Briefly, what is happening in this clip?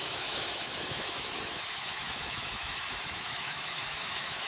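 Steady, even roar of aircraft turbine noise on an airport apron, from a parked Ilyushin Il-76 military transport plane.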